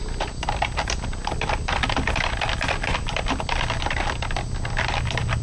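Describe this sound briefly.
Typing on a computer keyboard: irregular runs of quick keystroke clicks, over a steady low hum.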